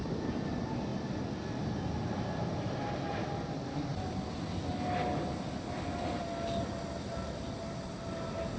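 Jet engines of an EVA Air Cargo Boeing 777F freighter climbing out after takeoff: a steady loud rumble and roar, with a tone in it that slowly sinks in pitch in the second half.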